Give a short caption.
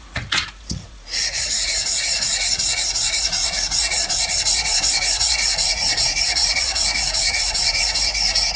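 Old steel chisel rubbed back and forth on a wet Makita 1300-grit water stone, a steady gritty scraping with a few short breaks, as the chisel's face is matted on the stone.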